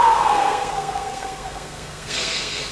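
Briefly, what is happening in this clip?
A woman's audible, paced Pilates breathing, each breath timing one leg circle.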